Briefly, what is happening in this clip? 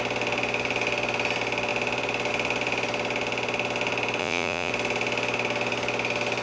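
Home-movie film projector running steadily, a constant mechanical whir with several unchanging tones.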